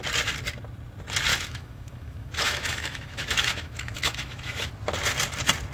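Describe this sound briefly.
Small plastic King Kong drone propellers clicking and rattling against each other and a clear plastic box as fingers sort through them.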